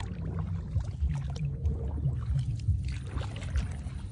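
Light sloshing and trickling of shallow water in a muddy rice-field ditch, over a steady low rumble, with scattered small knocks.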